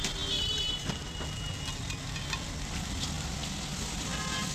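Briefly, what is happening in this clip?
Road traffic rumble with vehicle horns sounding several times. Underneath is sizzling from an omelette, kebabs and kulcha cooking on a hot flat iron tawa, and there are a couple of sharp clacks.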